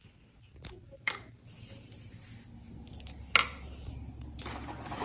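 Chocolate wafers being handled and set on a ceramic plate: a few light clicks and taps, the sharpest a little past halfway, then a rustling near the end as the hand reaches into the wafer box.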